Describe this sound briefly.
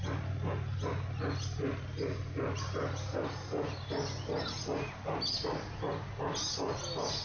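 Queensland Rail C17 class 4-8-0 steam locomotive C17 974 working along the line.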